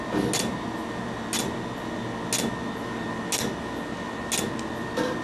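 Laser hair removal handpiece firing pulses against the skin: a short, sharp snap about once a second, six in a row at an even pace, over the laser unit's faint steady tone.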